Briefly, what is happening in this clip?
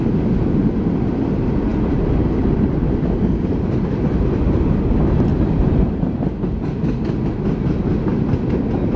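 Freight train of open-top hopper cars rolling steadily past below.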